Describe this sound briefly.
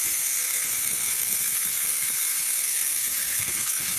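A 4.5-inch angle grinder starts up and cuts through a clamped strip of sheet metal with an abrasive disc. The steady motor whine runs under the hiss and rasp of the disc biting into the steel.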